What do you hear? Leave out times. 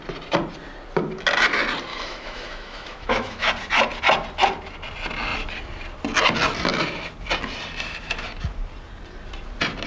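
Long-handled hollow knife shaving a soft poplar-wood clog: a series of irregular scraping cuts, some drawn out and some in quick runs of short strokes, smoothing the clog's side edges.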